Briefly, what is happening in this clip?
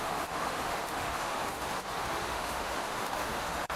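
Steady hiss of heavy rain and tyres on a wet road, heard from inside a moving vehicle, over a low road-and-engine rumble.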